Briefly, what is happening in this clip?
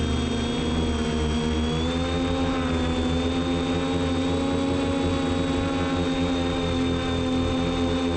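Quadcopter's electric motors and propellers, heard from on board the craft: a loud, steady buzzing whine.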